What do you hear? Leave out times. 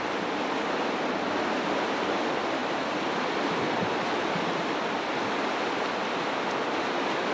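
Steady rushing of fast whitewater on the Potomac River at Rocky Island.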